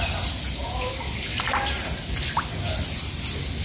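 Small birds calling: repeated short, high chirps that each fall quickly in pitch, with a couple of brief sharper notes about halfway through.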